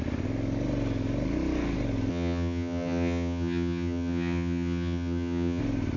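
Motorcycle engine running steadily while the bike is ridden, its pitch rising and falling slightly, with a small rise about one and a half seconds in.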